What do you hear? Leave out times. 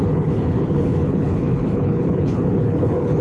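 Steady in-flight cabin noise of an Airbus A320-family jet airliner: engine and airflow rumble heard from inside the cabin by the window, unchanging in level.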